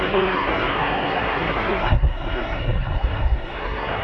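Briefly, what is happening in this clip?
Airbus A330-300's twin Pratt & Whitney PW4000-series turbofans at takeoff thrust as the airliner lifts off and climbs out.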